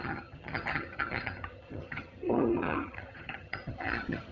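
Small metal clicks and clinks as locking-differential gears are fitted by hand into a differential carrier, with a brief scrape of metal on metal about two and a half seconds in.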